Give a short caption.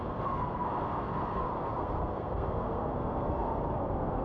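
Wind rushing over a GoPro's microphone in flight, a loud steady roar of noise.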